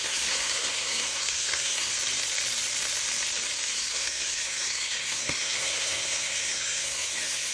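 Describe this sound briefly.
Chicken pieces searing in hot oil in an enamelled cast-iron pot, a steady sizzle as they are turned with tongs.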